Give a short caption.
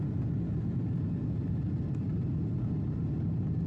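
Jet airliner's engines at takeoff thrust heard from inside the cabin during the takeoff roll: a loud, steady, deep rumble with faint steady engine tones above it.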